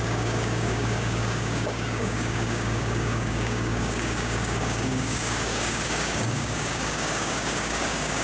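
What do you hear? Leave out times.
Steady drone of a fishing boat's diesel engine over the rush of water churned up along the hull.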